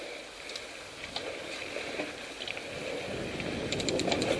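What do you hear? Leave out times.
Mountain bike rolling down a dirt and stone singletrack, heard from a helmet camera: tyre noise and rattling, with short runs of rapid ticking.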